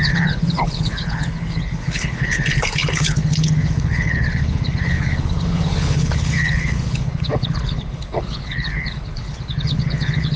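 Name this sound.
birds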